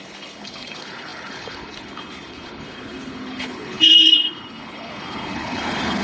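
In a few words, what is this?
vehicle horn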